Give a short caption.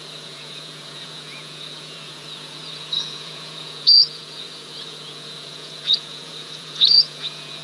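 Bush ambience: a steady high-pitched insect drone, with a low steady hum underneath. Short, sharp high chirps break in here and there.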